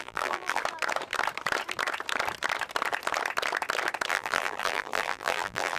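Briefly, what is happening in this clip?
A small group of people applauding, many hands clapping steadily and densely.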